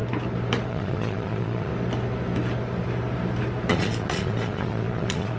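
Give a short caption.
Metal spatulas clattering against a steel ice-roll cold plate.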